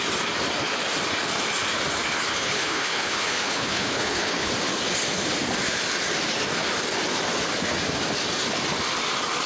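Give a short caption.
Reading & Northern excursion passenger coach rolling along the track, heard through an open window: steady wheel-and-rail noise of the moving train.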